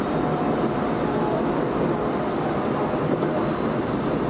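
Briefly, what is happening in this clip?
Tokyo Metro 03 series armature-chopper electric train running steadily between stations: a continuous, even rumble of wheels on rail and running gear.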